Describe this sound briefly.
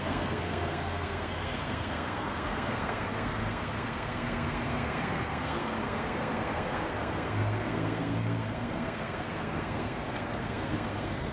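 Street traffic: road vehicles, buses among them, running close by in a steady din.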